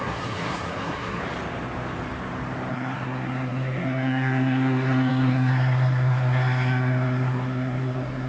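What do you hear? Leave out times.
Road vehicles passing close by, two of them swelling up and fading, over the steady distant hum of an Airbus A320's jet engines as it taxis.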